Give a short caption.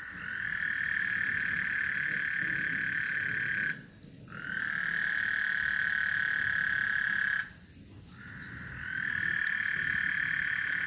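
Frogs calling, one long, steady, high-pitched call after another.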